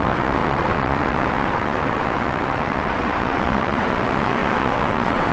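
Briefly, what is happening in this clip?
Steady road traffic noise, cars passing on a busy multi-lane city road, an even rushing hiss that comes in abruptly a moment in.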